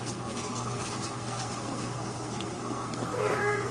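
A cat's single short meow, faint, about three and a half seconds in, after a couple of seconds of light ticking.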